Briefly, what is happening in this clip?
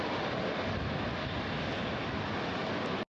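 Airliner jet engines running at takeoff power, a steady even rush, as an Airbus A320-family jet makes its runway takeoff roll.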